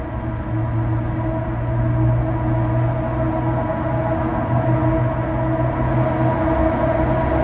Husitská, Prague - trains and traffic in a tube
trains, street traffic and a gentle voice heard within a railing tube. recorded during the Sounds of Europe radio spaces workshop.
(SD702, DPA4060)